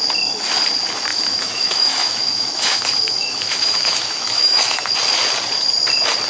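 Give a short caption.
A steady, high-pitched chorus of night insects trilling, with footsteps and the brushing of leaves and branches as people push through undergrowth.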